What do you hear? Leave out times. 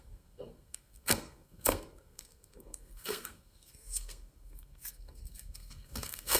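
Hands kneading, stretching and poking a thick glossy slime mixed with clay, giving irregular sticky pops, clicks and crackles as it is pulled and pressed.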